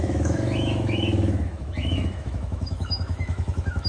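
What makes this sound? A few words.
motorcycle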